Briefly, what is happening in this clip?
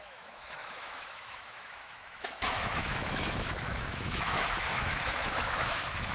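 Wind and water noise around a boat on a lake.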